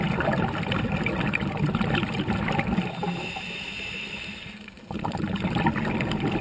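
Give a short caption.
A scuba diver breathing through a regulator underwater, heard close to the camera. Each breath is a short hiss on the inhale.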